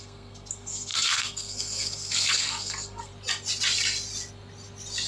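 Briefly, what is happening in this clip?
Sheets of paper rustling and sliding as they are shuffled and laid flat, in several short bursts over a steady low hum.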